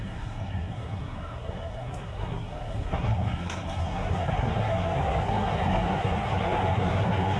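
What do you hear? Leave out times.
Heard on board a Sotetsu 20000 series train: the motor and Hitachi SiC-VVVF inverter whine, several faint tones rising slowly in pitch as the train gathers speed.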